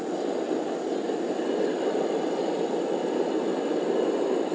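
A forge running, a steady, even rushing noise with no hammer blows, while a cable Damascus billet heats in it.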